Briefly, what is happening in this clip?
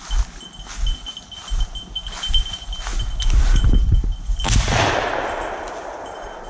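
Footsteps through dry leaves and brush.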